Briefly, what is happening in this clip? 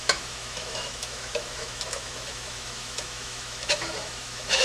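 Hot water and penne poured from a pot into a colander in the sink.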